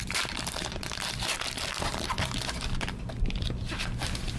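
Foil wrapper of a trading-card pack crinkling and crackling as it is pulled from the box and torn open by hand.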